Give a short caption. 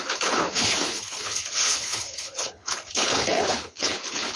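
Plastic snack wrappers and plastic bags crinkling and rustling in irregular bursts as they are handled.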